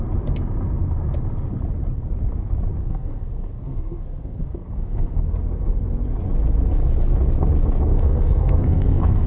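Low rumble of a car and wind buffeting the dashcam microphone, stepping up in loudness about two-thirds of the way through.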